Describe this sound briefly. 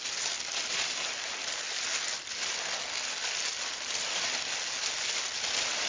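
Sticky rice and jackfruit strips being tossed and mixed by hand in a bamboo basket: a loud, steady rustling hiss of rice grains sliding and falling, with hands in plastic bags crinkling.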